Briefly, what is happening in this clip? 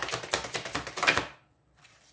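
A deck of tarot cards shuffled by hand.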